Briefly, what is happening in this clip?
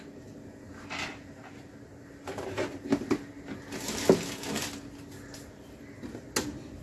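Kitchen utensils and containers being handled while cooking: a few knocks and clinks.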